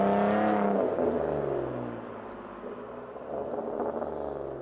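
2018 Nissan Maxima's 3.5-litre V6, breathing through a Stillen dry-flow intake, accelerating away. The engine note climbs in pitch, then drops about a second in and fades as the car pulls off down the street, with a smaller swell of engine sound around four seconds in.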